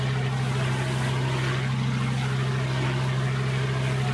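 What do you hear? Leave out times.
Passenger ferry's engine running steadily under way: a constant low drone with a steady rushing noise over it.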